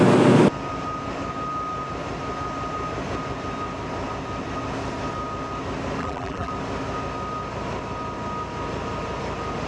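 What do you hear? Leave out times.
Caterpillar 797 haul-truck engine running loudly and steadily, with a steady low hum through the noise.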